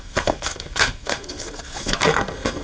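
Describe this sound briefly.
A tarot deck being shuffled by hand.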